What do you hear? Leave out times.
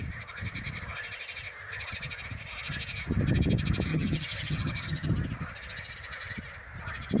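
Chorus of many frogs calling together from a reedy marsh, a continuous dense mass of rapid, rattling pulsed croaks.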